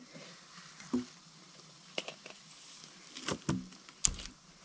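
Handling noise of a rope being tied around a log: a few scattered short knocks and rustles, the sharpest click near the end.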